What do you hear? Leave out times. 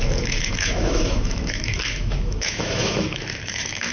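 Gloved hands stirring a coarse potting mix of pumice, zeolite and clay pebbles in a plastic bowl: an irregular gritty crunching and rustling with many small crackles.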